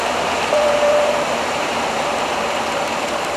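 Steady road and engine noise of a Fiat Ducato-based Hobby 600 camper driving at highway speed, easing off slightly. A short, steady tone sounds about half a second in and lasts about half a second.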